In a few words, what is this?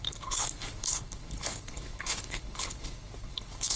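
chewing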